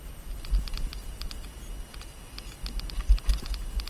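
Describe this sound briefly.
Mountain bike rolling fast down a dirt singletrack: a steady run of irregular clicks and rattles from the bike and its tyres over leaves and stones, with low thumps as it hits bumps.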